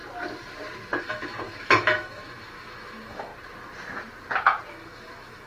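Kitchen utensils clinking and clattering against a cooking pot in an irregular series of sharp, ringing strikes. The loudest comes about two seconds in and another about four and a half seconds in.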